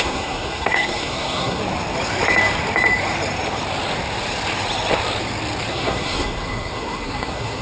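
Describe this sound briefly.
Electric 1/8-scale RC buggies racing on a dirt track.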